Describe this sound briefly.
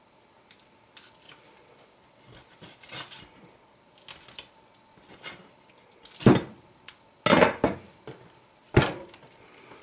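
A French billhook's blade knocking against a plastic cutting board as raw chicken is cut up, in irregular sharp knocks with soft handling of wet meat between them.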